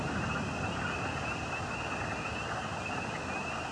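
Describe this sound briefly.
Helicopter running.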